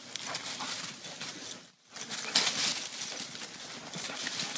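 A small dog's paws running fast over dry leaf litter as it circles a tree on its leash: a continuous rustling and crackling patter. The sound cuts out for a moment about two seconds in.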